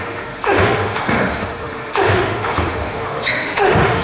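Table tennis rally: the ball is struck back and forth with bats and bounces on the table, a sharp hit roughly every two-thirds of a second.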